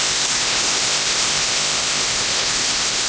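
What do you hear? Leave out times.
Steady hiss, even and brightest in the highs, with no engine or propeller note to be heard: the recording's own noise floor.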